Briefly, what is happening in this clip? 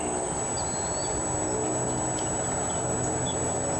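Hoofbeats of a horse cantering on a dirt arena, over a steady noisy background, with scattered high chirps.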